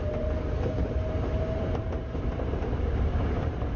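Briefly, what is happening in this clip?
Toei 5300 series train running on its Mitsubishi GTO-VVVF traction system, heard from inside the car.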